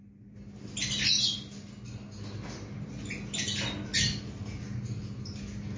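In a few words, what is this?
lovebird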